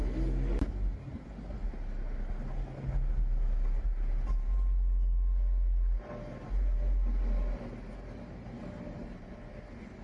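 Strong storm wind gusting across the microphone: a heavy low buffeting rumble that comes and goes in gusts, overloading from about three and a half to seven and a half seconds in, then easing to a lighter rush. A single sharp click about half a second in.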